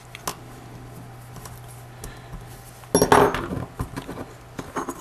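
Handling noise while sculpting putty on a miniature: small clicks and taps of a metal sculpting tool and the model against a hard acrylic work sheet, with one louder scrape a little past halfway, over a low steady hum.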